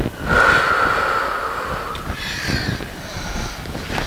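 A woman breathing hard between exercise moves, one long breath about half a second in carrying a faint whistle, with soft thumps of bare feet landing on a yoga mat.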